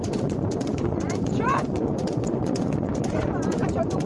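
Hooves of a buffalo trotting on a paved road, a quick run of clicks, over the steady rattle of the wooden cart it pulls.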